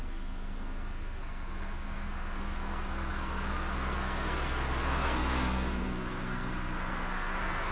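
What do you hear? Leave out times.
Two cars pass on a two-lane road.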